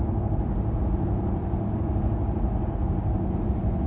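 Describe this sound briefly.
Car driving at highway speed on the interstate, heard from the dashcam inside: a steady drone of tyre and engine noise that holds an even level throughout.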